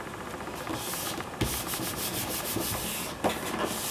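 Hands rubbing and sliding card stock panels over a tabletop, pressing glued white paper into album covers: a steady papery rubbing, fuller in the middle, with a light tap at the start.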